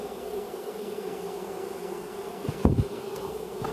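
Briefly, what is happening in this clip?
A dense mass of honeybees buzzing in a steady hum, stirred up from being shaken off comb at an open hive.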